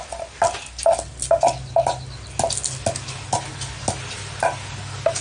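About a dozen short, sharp clicks and taps at an uneven pace, made as hands handle small items, over a faint steady low hum.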